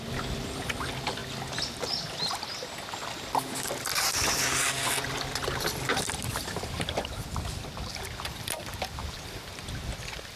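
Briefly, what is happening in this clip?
Water lapping and trickling around a bass boat.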